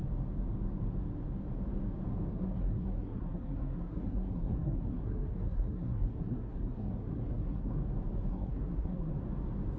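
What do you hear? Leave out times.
Steady low road rumble inside a Tesla electric car's cabin, from the tyres on the highway at about 45 to 50 mph.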